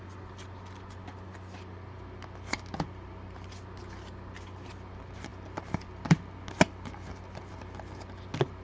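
Football trading cards being handled and slid through a stack by hand: a faint rustle with a few sharp card clicks, the loudest two about six seconds in, over a low steady hum.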